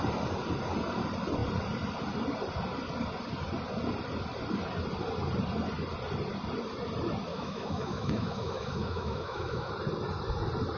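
Waterfall rushing steadily over rocks, a continuous even hiss of falling water.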